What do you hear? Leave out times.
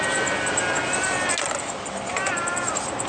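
Sharp metallic clicks from a hose fitting and its connector being handled by hand at an engine's vacuum pump.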